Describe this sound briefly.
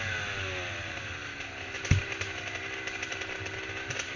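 Dirt bike engine revving up and easing off on a rough trail.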